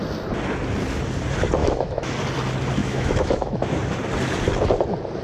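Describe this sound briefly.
Wind buffeting the microphone over the sea, with waves washing against the breakwater's rocks and concrete tetrapods.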